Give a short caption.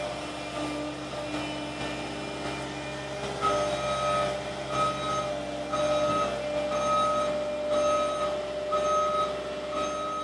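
Skid steer loader's engine running under load as it works dirt.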